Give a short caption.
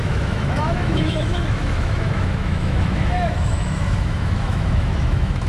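Busy city street traffic: a steady low rumble of vehicles, with scattered voices of people close by.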